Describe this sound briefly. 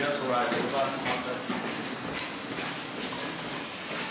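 Untranscribed voices of people talking close by.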